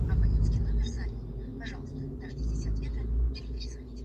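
Phone call audio over a smartphone's loudspeaker: a faint, crackly voice comes in suddenly over a low steady rumble of line noise. It is a recorded operator message, which the caller hears as saying the number does not exist.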